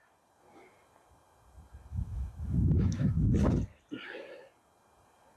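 A man's loud, breathy vocal sound close to the microphone, lasting about two seconds from around one and a half seconds in, followed by a short, fainter murmur.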